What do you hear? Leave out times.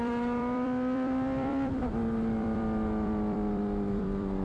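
Sport motorcycle engine on an open exhaust with the dB killer removed, very loud, heard from the rider's seat at speed.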